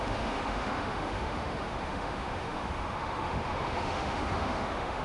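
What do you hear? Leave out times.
Outdoor stream-side ambience: a steady rush of flowing water and wind on the microphone.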